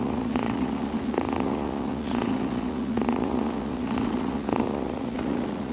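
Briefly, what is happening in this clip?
Persian kitten purring faintly and steadily, pulsing in an even rhythm, while being brushed and stroked.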